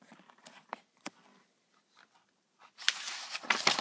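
Paper instruction manual rustling as it is unfolded and handled: a few light crinkles and taps, then a louder rustle lasting about a second near the end.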